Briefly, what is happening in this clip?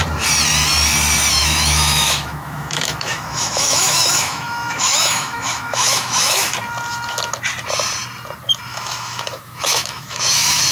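Upgraded electric motor and geared transmission of a modified WPL C24 1/16-scale RC truck whining as it drives, the pitch rising and falling with the throttle, with frequent clicks and clatter from the drivetrain.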